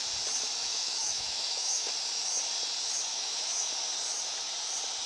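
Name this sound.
insects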